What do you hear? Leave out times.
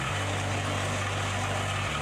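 Engine of a Carlton 2012 twelve-inch disk wood chipper running steadily at working speed.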